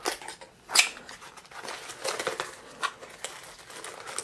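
A small cardboard box being worked open by hand: scraping and crinkling of cardboard as the end flap is pulled, with one louder scrape about a second in.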